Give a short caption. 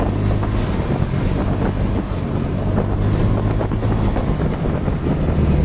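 Motorcycle engine running steadily while riding, with wind noise on the microphone.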